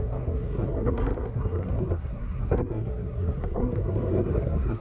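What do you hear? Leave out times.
Wind rushing over the microphone of a camera on a moving mountain bike, mixed with tyre noise on a dirt singletrack and frequent small knocks and rattles as the bike rides over bumps.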